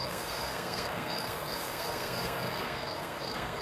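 Crickets chirping steadily, about three short high chirps a second, over a faint steady hiss.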